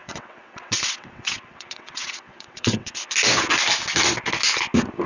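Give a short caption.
Plastic food packaging crinkling and rustling as packets and bags are handled and shifted about in a cardboard box, in irregular bursts with brief pauses.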